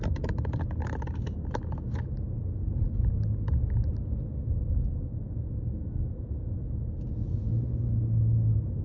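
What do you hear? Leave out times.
Car interior noise while driving: a steady low road and engine rumble.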